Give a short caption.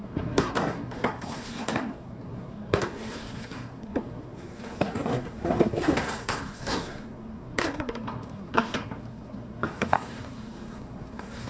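Metal pizza peel and steel square pizza pans clanking and scraping against the oven deck as pans are loaded into a deck oven: many sharp, irregular metal knocks over a steady low hum.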